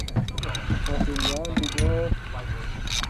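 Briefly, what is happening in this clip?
Penn spinning reel being cranked by hand against a hooked fish, its mechanism whirring and clicking over a steady low rumble of wind on the microphone and the boat.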